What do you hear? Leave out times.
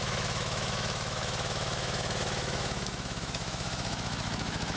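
Yanmar YC950 walk-behind tiller's engine running steadily under load while its rotary puddles a flooded rice paddy.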